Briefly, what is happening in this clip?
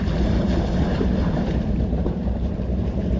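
Wind buffeting the microphone in a steady low rumble.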